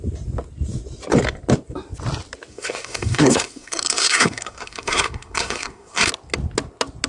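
Plastic bag of frozen shrimp crinkling and rustling as it is handled, mixed with sharp clicks and knocks from a plastic tackle box being shut.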